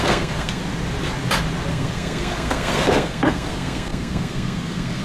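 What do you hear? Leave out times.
Bakery kitchen ambience: a steady low machine hum with a few short knocks and clatters, about five scattered through.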